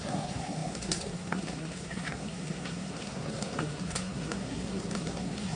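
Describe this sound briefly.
Whole fish pan-frying in hot oil, sizzling steadily with frequent small crackles and pops over a steady low hum.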